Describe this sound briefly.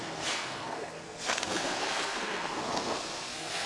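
Wind buffeting the microphone over sea water splashing and lapping close by.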